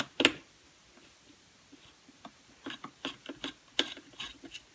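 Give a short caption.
Metal clicks and taps of a T-handle hex key turning screws in a Husqvarna 181 chainsaw's housing.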